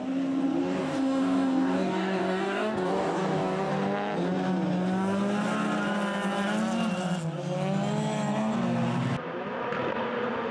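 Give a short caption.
Several rallycross race cars at full race pace, their engines revving hard and dropping back again and again through gear changes as they pass.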